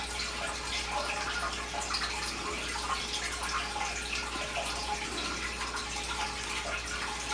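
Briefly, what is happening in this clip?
Steady trickling and dripping of water, many small ticks over a soft hiss, with a faint steady hum beneath.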